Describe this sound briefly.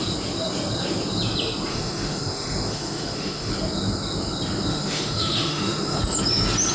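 Crickets chirping steadily, with short high bird chirps coming and going over them.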